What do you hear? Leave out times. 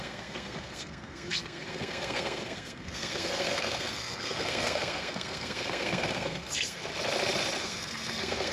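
Kawasaki ZX-6R drive chain clicking steadily over the rear sprocket as the raised rear wheel is turned by hand. Aerosol penetrating lube hisses onto the chain links in swells that come and go.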